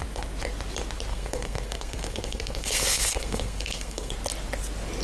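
Soft, irregular clicks and taps very close to a microphone, with a brief hissing swish about two and a half seconds in.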